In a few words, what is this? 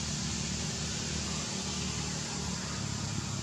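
background noise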